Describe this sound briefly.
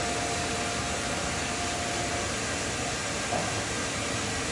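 Sawmill band saw running while a Japanese cypress (hinoki) log on the carriage is fed through it: a steady, loud mechanical din of the saw, carriage and cutting, with faint short whines now and then.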